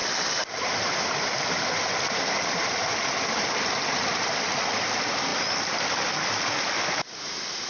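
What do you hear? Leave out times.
Shallow forest stream rushing and splashing over rocks, a steady hiss of running water.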